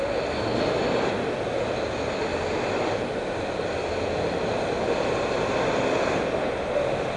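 Steady city street traffic noise: vehicle engines running and a continuous road rumble, with no distinct single event standing out.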